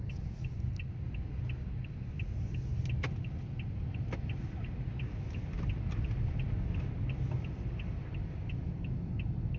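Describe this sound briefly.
Inside a car driving through snow and slush: the steady low rumble of engine and tyres.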